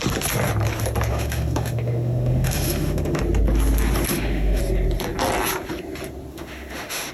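Paper picture-book pages rustling as the book is handled and a page is turned, with soft bumps and a low rumble from moving the book, loudest about the middle.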